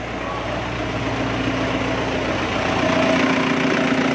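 Isuzu Crosswind engine idling steadily, growing louder about three seconds in as the microphone comes close to the engine bay.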